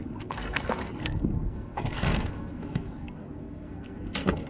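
Water sloshing against a kayak hull over a steady low rumble, with a few knocks and bumps of gear on the boat. The sharpest knock comes near the end.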